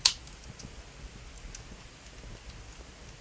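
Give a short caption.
Wood fire crackling faintly in a stone fireplace: scattered small pops and ticks from the burning logs.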